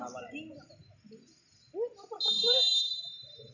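Voices calling out across a football pitch. About two seconds in comes one short, steady, shrill whistle blast, typical of a referee's whistle stopping play.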